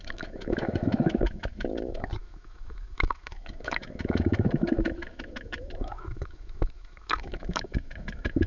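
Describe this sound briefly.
Muffled swimming-pool water heard from underwater through an action camera's waterproof case: bubbling and sloshing.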